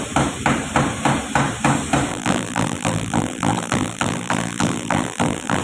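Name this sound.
hammer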